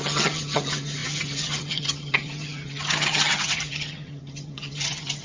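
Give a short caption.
Paper rustling and crinkling as a thin translucent sheet and the pages of a hardcover book are handled and turned.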